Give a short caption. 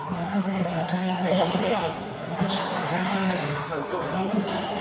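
A basketball being dribbled and bounced on a concrete court during play.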